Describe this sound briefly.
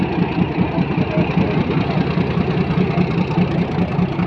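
Diesel locomotive engine running with a steady, loud throb at close range as the locomotive moves slowly past, pulling its train out of the station.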